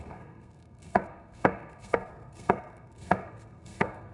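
Knife slicing a quarter of savoy cabbage into thin shreds on a wooden cutting board. Starting about a second in there are six crisp cuts, about two a second, each ending in a knock of the blade on the board.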